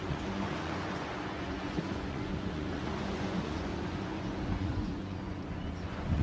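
Wind buffeting the microphone in gusts, strongest just after the start and again near the end, over a steady rushing of waves, with a faint low hum underneath.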